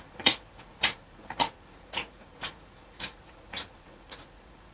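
A person chewing a mouthful of sausage: a run of short mouth clicks and smacks, unevenly spaced at about one every half second.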